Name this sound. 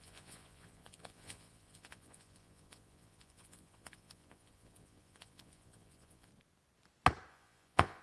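chopping wood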